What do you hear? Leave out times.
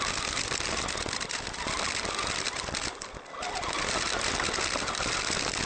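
Traxxas Telluride 4x4 RC truck driving over gravel and grass, heard from its onboard camera: the electric motor's whine rises and falls with the throttle over the steady noise of the tyres on gravel.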